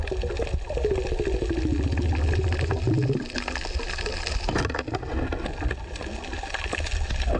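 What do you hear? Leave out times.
Muffled underwater rushing and gurgling picked up by a camera in a waterproof housing during a night dive.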